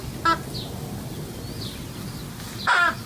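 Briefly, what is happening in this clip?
Birds chirping faintly outdoors throughout.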